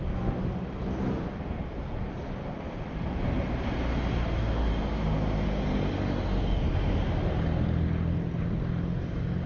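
Street traffic noise: a steady rumble of motor vehicle engines running on the road, with an engine hum coming up about a third of the way in and again near the end.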